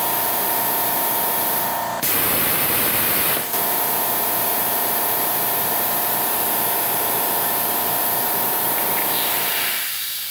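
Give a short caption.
Hypertherm Powermax 30 XP plasma cutter torch firing for a live voltage test: a loud, steady hiss of air rushing through the torch starts suddenly.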